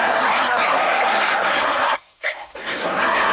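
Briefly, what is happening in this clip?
A crowd laughing, a dense wash of many voices at once.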